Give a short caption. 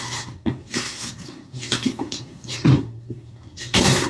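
Packing tape being picked at and peeled off a cardboard box. A few scattered clicks and taps come first.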